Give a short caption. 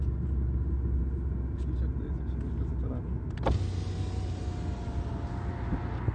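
Car driving with steady engine and road rumble.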